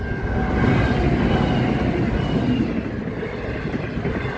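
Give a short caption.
The Ghan's stainless-steel passenger carriages rolling past close by, wheels clicking over the rail joints in a steady, regular clickety-clack.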